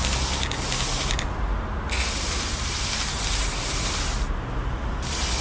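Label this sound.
spray can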